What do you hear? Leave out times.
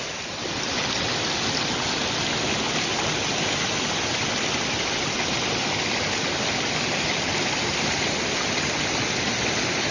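Mountain creek rushing over boulders and small cascading waterfalls.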